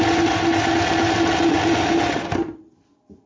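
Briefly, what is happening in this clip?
Sewing machine with a darning foot running fast and steady as it stitches free-motion embroidery into hooped fabric, a steady mechanical whir.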